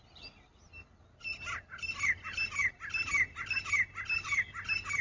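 Grey francolin (teetar) calling. After a few faint chirps, a loud, fast run of repeated ringing call phrases starts about one and a half seconds in, at roughly two phrases a second.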